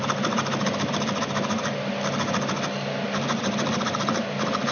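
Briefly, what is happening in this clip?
Carrot being grated on a round stainless steel grater plate.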